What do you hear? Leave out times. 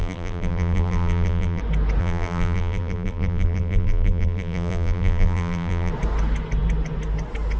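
Engine idling, heard from inside a vehicle cabin: a steady low rumble with a fast, even ticking running through it.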